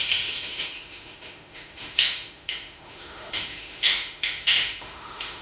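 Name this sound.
scraping tool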